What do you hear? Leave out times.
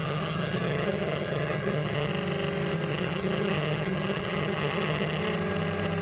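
DJI Phantom quadcopter's motors and propellers buzzing steadily in flight, heard from the camera mounted on the drone; the pitch wavers slightly as it turns.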